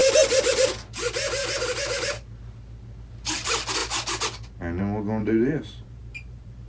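Hobby servos in a Freewing F-35 foam jet running in three raspy, buzzing bursts of about a second each as the transmitter sticks are moved. The control rods are disconnected, so the servos run unloaded while being centred.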